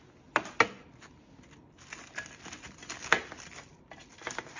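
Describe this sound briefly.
Plastic cling wrap crinkling as it is peeled back off a stainless steel tray, with a few sharp taps as the metal tray is handled.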